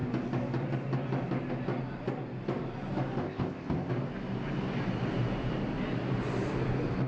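Marching drum beaten with sticks in a steady beat, over the rumble of a subway train in the station.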